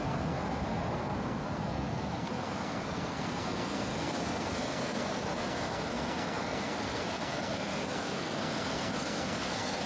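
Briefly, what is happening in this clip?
Ocean surf breaking and washing on a sandy beach: a steady rushing noise.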